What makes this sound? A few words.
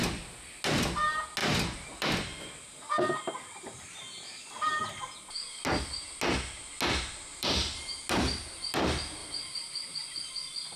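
hammer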